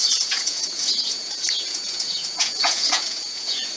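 Pigeons pecking corn from a wooden feeding trough: a few faint, irregular sharp taps over a steady thin high-pitched tone.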